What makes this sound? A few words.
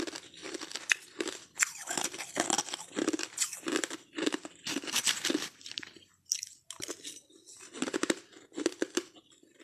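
ice chewing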